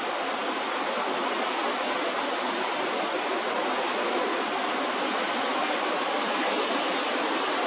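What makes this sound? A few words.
ship wash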